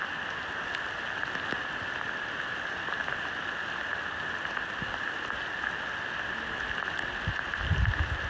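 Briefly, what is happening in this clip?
Soft, continuous patter of many sheep hooves as a mob of shorn sheep walks over damp, leaf-covered ground, over a steady high hiss.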